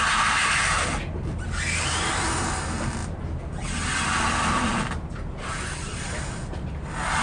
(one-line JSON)
{"title": "Estonia - Ship scratching against dock", "date": "2013-11-06 15:00:00", "description": "Ship scratching against the pier at Seaplane harbor on a quiet November day.", "latitude": "59.46", "longitude": "24.74", "altitude": "1", "timezone": "Europe/Tallinn"}